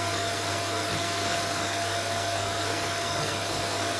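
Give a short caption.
Vacuum cleaner running steadily with a constant whine, and a few brief knocks now and then.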